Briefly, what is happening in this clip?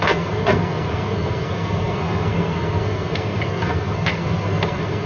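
Kitchen range-hood extractor fan running steadily on high, a low even hum. A few light clicks and knocks come from the plastic blender jar and containers being handled.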